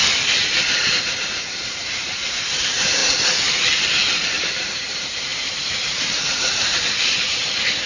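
A steady, faint hiss that swells and eases slightly in level, with no distinct knocks, calls or voices standing out.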